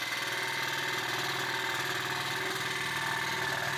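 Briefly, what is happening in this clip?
Hegner scroll saw running at mid-range speed, its jeweler's metal-cutting blade sawing through thin mild steel, about 20 gauge.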